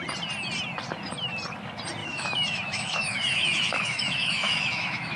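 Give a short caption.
A large flock of small birds calling together.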